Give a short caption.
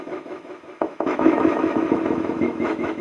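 Spirit communication device (spirit box) putting out choppy, buzzing radio-sweep noise through its echo.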